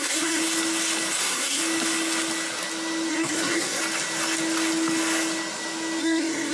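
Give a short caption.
Vacuum cleaner running through a GutterVac pole and hose, sucking debris out of a roof gutter: a steady motor hum under rushing air, with irregular crackles of debris drawn up the tube.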